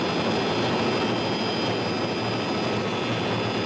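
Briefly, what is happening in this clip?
Helicopter in flight heard from inside the cabin.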